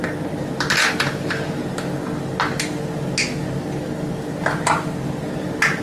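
Small, sharp metal clicks and taps at irregular intervals as a rose joint for an adjustable camber arm is handled and assembled by hand, the loudest cluster about a second in. A steady low hum runs underneath.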